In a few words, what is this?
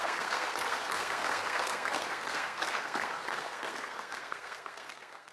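applause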